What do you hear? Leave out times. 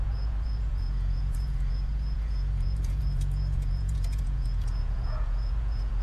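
A cricket chirping in a steady, rapidly pulsing high trill, over a low steady hum.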